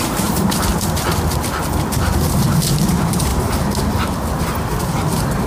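Hoofbeats of a pony cantering on grass.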